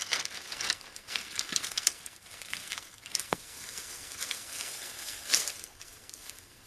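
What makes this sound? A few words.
dry bamboo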